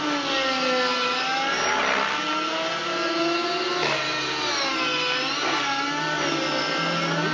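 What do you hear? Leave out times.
Two-stroke O.S. MAX-55HZ glow engine of a JR Vibe 50 NEX nitro RC helicopter in 3D aerobatic flight. Its high engine and rotor whine rises and falls in pitch again and again as the helicopter swoops and flips.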